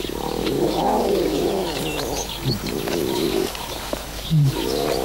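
Lion cubs suckling, making low hum-like sounds in several spells, with a short low grunt about four and a half seconds in. Faint bird chirps sound in the background.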